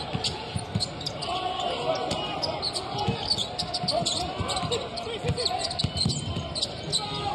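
A basketball dribbled on a hardwood court with sharp bounces throughout, amid the squeaks of sneakers during live play. The arena is nearly empty, so the court sounds carry with no crowd noise over them.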